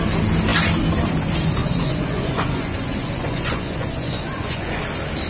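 Outdoor insect chorus, such as crickets, making a steady high-pitched drone, with a few faint clicks.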